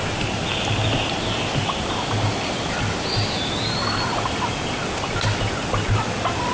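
Wild turkeys calling faintly in short calls, mostly in the second half, with a high bird whistle about three seconds in and a single sharp click a couple of seconds later.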